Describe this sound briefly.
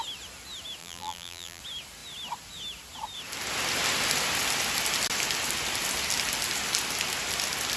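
Chickens peeping in a quick run of short, falling chirps.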